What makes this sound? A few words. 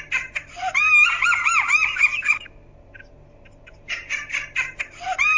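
laughter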